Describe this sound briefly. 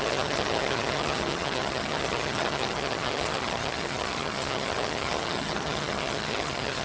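Heavy rain pouring steadily onto standing water and waterlogged grass, a dense continuous hiss of drops splashing into puddles.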